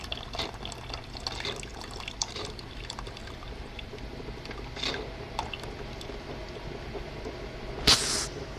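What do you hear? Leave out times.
Keurig 2.0 coffee maker dispensing hot water into a plastic measuring cup.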